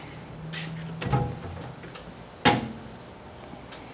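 Steel cook-chamber lid of a Mill Scale 94-gallon offset smoker being handled: a low tone and a knock about a second in, then one sharp metal clang with a short ring about two-thirds of the way through, the loudest sound, as the lid shuts.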